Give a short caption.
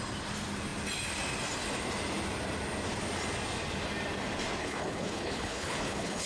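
Double-stack intermodal freight cars rolling past close by, with steady wheel-on-rail noise and a rhythmic clatter over the rail joints. Thin high-pitched wheel squeal comes and goes several times.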